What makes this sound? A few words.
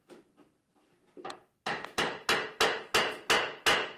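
hammer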